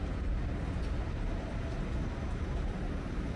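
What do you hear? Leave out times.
Steady low rumble of a train, with a few faint clicks.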